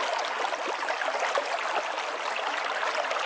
Casting a fishing line by a river
fishing, fish, river